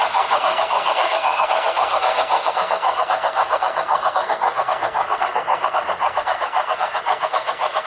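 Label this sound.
model locomotive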